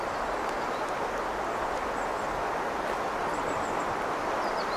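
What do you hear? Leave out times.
Steady rush of a shallow mountain river flowing over stones.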